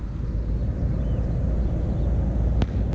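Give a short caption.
Wind rumbling on a camera microphone high up on a crane hook, a steady low rumble that grows slightly louder.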